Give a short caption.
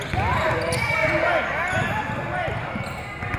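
A basketball bouncing on a hardwood gym floor during play, with players' and spectators' indistinct voices throughout, in an echoing hall.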